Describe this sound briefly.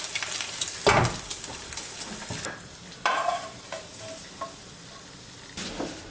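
Pieces of mutton tail fat sizzling and crackling in a frying pan, with a wooden spoon stirring and knocking against the pan.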